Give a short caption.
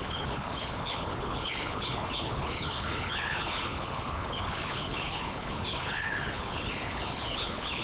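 Many small birds chirping and calling at once, short high notes overlapping throughout.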